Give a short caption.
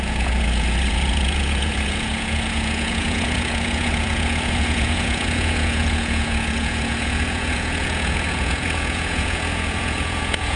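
Racing kart's engine running under way, heard from the driver's seat, its pitch drifting slowly up and down as the kart speeds up and slows through the corners, over a steady rush of noise.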